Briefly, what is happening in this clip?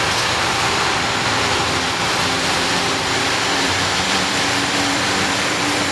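A pair of class 753 diesel locomotives working hard to start a heavy limestone freight train, with the engine note climbing in steps as they accelerate past.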